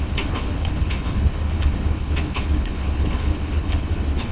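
Brass clock movement ticking and clicking as a hand-swung pendulum pushes its gear train back and forth through a copper wire link: light, irregular clicks, several a second, over a steady low hum.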